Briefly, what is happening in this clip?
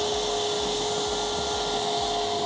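New Holland CR-series combine harvester running while harvesting: a steady din of engine and threshing machinery with a steady high whine at two pitches.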